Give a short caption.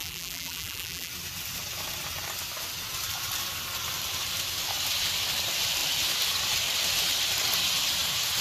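N scale Amtrak model trains running close by: a steady hissing rattle of small metal wheels on the rails, with a faint motor whine.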